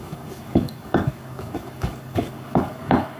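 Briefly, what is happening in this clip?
Someone eating a beef pot pie close to the microphone.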